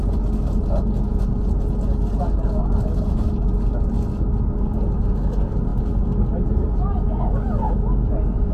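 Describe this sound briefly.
Interior of a Class 444 Desiro electric multiple unit running along the line: a steady low rumble of wheels on rail, with a steady hum from the train's traction equipment.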